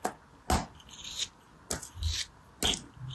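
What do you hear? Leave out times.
Small craft-knife blade slicing through a moulded lump of kinetic sand: short, crisp scrapes at irregular intervals, with several sharp clicks among them.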